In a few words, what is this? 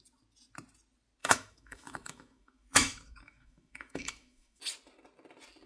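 pry tool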